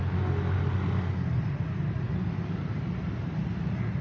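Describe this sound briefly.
Steady background road traffic rumble with vehicle horns sounding now and then.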